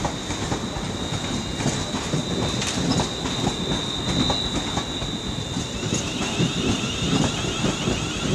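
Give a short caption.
ScotRail electric multiple unit running slowly over station pointwork: wheels clattering and clicking over the points and crossings with a steady rumble.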